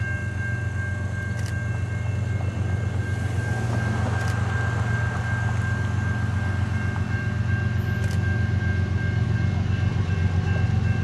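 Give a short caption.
Diesel freight locomotive approaching, its low engine rumble growing steadily louder, with a steady high ringing tone throughout.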